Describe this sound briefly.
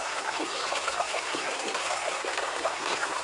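Stream water flowing into a rocky pool: a steady rush with small gurgles and ticks.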